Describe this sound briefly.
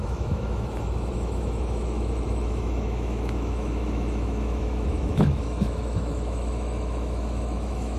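CAT 311 hydraulic excavator's diesel engine running steadily under load as the machine lifts a log on a chain.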